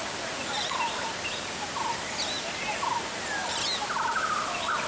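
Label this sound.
bird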